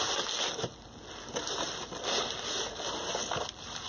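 Bubble wrap crinkling and cardboard rustling as a wrapped item is handled and lifted out of its box, in several bursts, loudest at the start.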